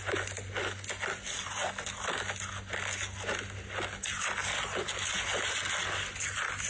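Crushed ice being chewed in the mouth close to the microphone: dense, irregular crunches and crackles.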